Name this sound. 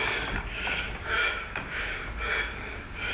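human voice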